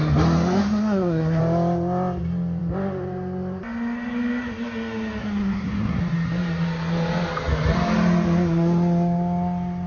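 Rally car engines taking a hairpin one after another: a white BMW rally car brakes into the bend and accelerates away, its pitch jumping several times as it shifts. Then a second car climbs through the turn with its engine revving higher.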